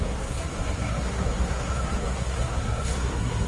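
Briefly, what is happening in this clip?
A 1959 Cadillac's 390 cubic-inch overhead-valve V8 idling, a steady low rumble.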